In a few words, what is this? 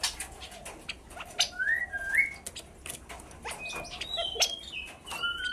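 quail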